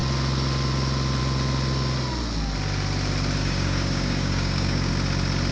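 Diesel tractor engine idling steadily, its pitch dropping a little about two seconds in.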